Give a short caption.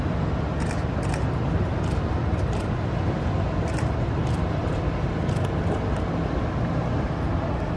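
Steady low outdoor rumble from a large gathering in the open air.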